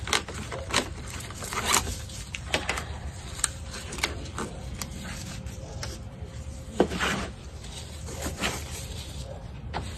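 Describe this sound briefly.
Plastic screw cap being twisted off a gallon bleach jug and the jug handled: scattered short plastic clicks and scrapes.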